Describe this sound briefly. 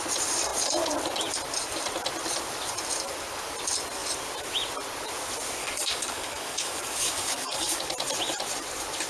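Hand work on a bench grinder's motor housing: scattered light clicks and taps of a screwdriver and small screws against metal.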